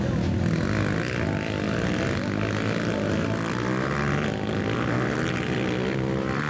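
Several motocross dirt bike engines running together, revving up and down as the riders work through the turns.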